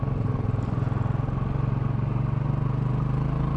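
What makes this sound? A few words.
motorcycle engine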